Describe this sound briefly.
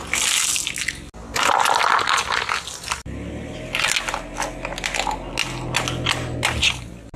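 A car tyre rolling onto and crushing a series of objects in separate bursts: glass nail-polish bottles cracking, and crunchy snacks crunching and crackling. Among the bursts are one sharp crack and a run of quick snaps.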